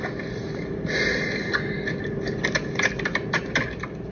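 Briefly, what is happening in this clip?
Handling noise from a hand gripping and rubbing over a phone recording in a car: a run of irregular clicks and scrapes.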